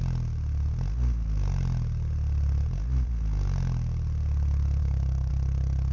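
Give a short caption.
Exhaust of a 2012 BMW 320i F30's turbocharged four-cylinder, stage 1 tuned and fitted with a smaller muffler, heard at the tailpipe.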